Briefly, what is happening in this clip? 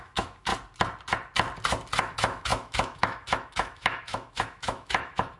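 Kitchen knife cutting on a bamboo cutting board.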